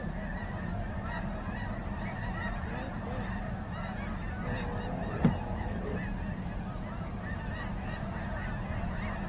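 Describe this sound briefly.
A large flock of snow geese honking continuously, countless calls overlapping into a dense din, over a steady low rumble. A few brief sharp knocks stand out above the flock.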